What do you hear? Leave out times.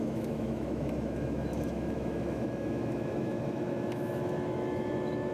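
Inside the cabin of a Boeing 737 climbing after takeoff: the steady roar of its jet engines and airflow, with a hum of several tones that slowly rise in pitch.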